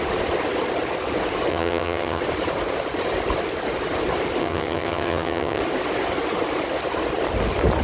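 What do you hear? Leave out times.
Shallow mountain river rushing steadily over boulders in white-water rapids.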